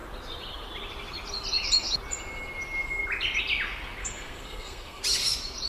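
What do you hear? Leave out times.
Several small birds chirping and calling in overlapping bursts, with quick rattling trills now and then and a couple of short level whistles.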